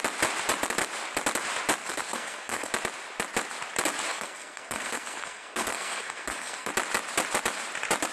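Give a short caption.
Aerial firework shells bursting in a rapid, unbroken barrage, with dense bangs overlapping a constant loud crackling.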